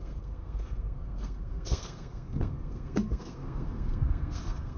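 Nissan Cabstar cab door being opened: a sharp click of the handle and latch about two seconds in and another a little over a second later, over a steady low rumble.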